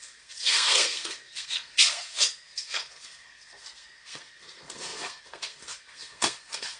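Adhesive tape pulled off its roll with a ripping sound about a second in, then short tearing and rubbing sounds as strips are torn and pressed onto a cabinet edge.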